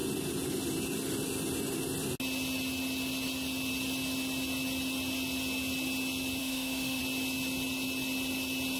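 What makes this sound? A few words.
gas burner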